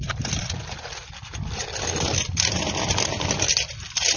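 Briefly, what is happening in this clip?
Rushing wind on the microphone over the rattle and rolling of a child's bicycle moving along the pavement, with irregular clicks and clatters.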